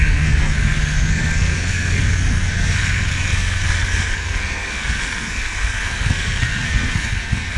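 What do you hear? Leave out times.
Motorboat engine running steadily under way while towing a skier, a low even hum under the rush of its churning wake and wind on the microphone.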